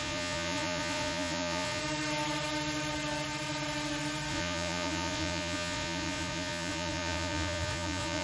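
Small folding quadcopter drone hovering low, its four propellers and motors giving a steady whine of several even tones.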